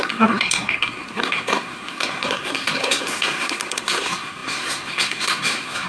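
A Pomeranian eating from a stainless-steel bowl: irregular clinks and rattles of dry kibble and the dog's muzzle against the metal as it licks out the wet food and flicks the kibble pellets out of the bowl.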